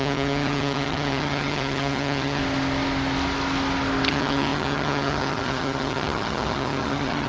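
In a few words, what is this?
motorboat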